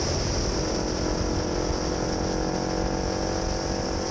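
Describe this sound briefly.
Sport motorcycle engine heard from the rider's seat, running at steady cruising revs under a steady high hiss.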